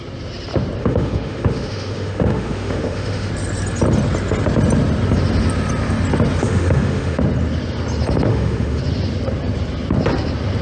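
Fireworks going off: about a dozen sharp bangs at irregular spacing, some in quick pairs, starting about half a second in.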